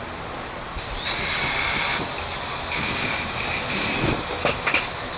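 Electric angle grinder switched on about half a second in, spinning up to a high steady whine, with rough grinding noise in two spells. It is switched off near the end and the whine falls as the disc winds down, with a couple of sharp knocks.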